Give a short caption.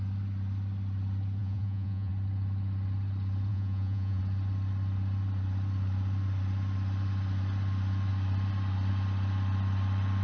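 John Deere 4250 tractor's six-cylinder diesel engine running at a steady pitch while pulling a chain harrow, growing louder as the tractor approaches.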